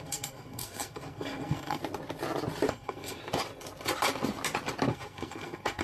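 A cardboard food box being torn open and the plastic packaging inside crinkling: an irregular run of sharp tearing and crackling noises.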